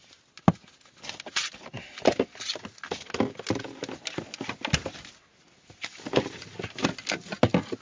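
Tinsel garland rustling, with irregular light clicks and taps as it is wrapped around a large plastic action figure, and a short lull about five seconds in.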